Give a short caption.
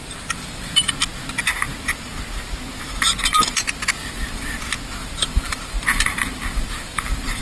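Scattered light clicks and clinks of tent poles and gear being handled.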